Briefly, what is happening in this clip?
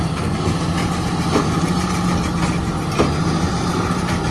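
John Deere tractor engine running steadily as it pulls a New Holland BB9060 large square baler that is working.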